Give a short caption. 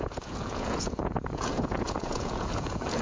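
Mountain bike ridden fast down a dry dirt trail, heard through an action camera: wind buffets the microphone over a steady tyre rumble, with frequent rattles and knocks as the bike hits bumps.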